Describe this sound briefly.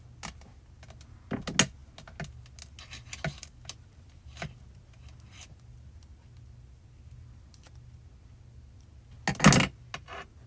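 Small crinkles, clicks and taps of double-sided foam tape and paper being handled and peeled by hand, with a few louder sharp snaps spread through.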